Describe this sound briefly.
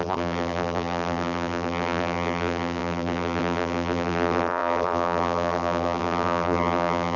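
Steady hiss of a large hall's background noise.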